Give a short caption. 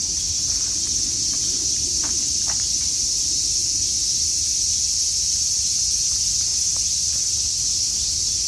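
Steady, high-pitched chorus of insects.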